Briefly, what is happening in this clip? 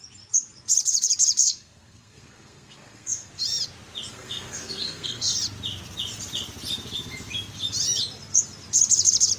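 Caged male sunbird singing.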